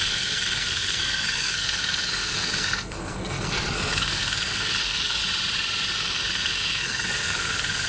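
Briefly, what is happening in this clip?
Wood lathe running with a turning tool cutting the small spinning wooden blank: a steady cutting hiss over the lathe's drone and a constant high whine.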